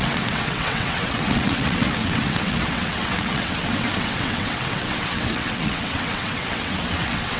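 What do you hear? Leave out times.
Thunderstorm: steady rain hissing, with rolling thunder rumbling in several low swells.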